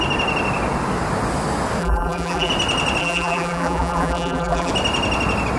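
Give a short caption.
White-throated kingfisher calling from a perch.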